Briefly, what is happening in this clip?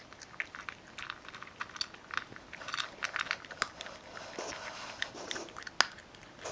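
Ragdoll cat crunching dry kibble: a long run of sharp crunches and clicks as it chews.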